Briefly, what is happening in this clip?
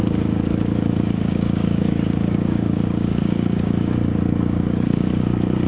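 Dirt bike engine running steadily while riding over gravel.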